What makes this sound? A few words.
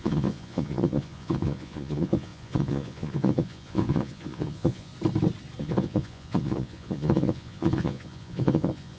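paddle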